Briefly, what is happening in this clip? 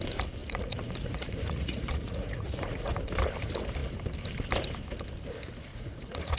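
Mountain bike riding over leaf-covered dirt singletrack: a steady rumble of the tyres on the trail, with frequent clicks and rattles from the bike.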